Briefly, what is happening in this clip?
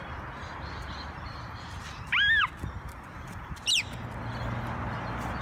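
Cockatoos calling from a tree.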